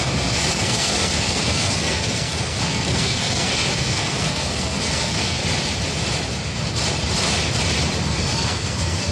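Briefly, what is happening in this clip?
Inside a 71-605A tram car under way: the steady rumble of wheels on the rails, with scattered short clicks and knocks from the track and the car body.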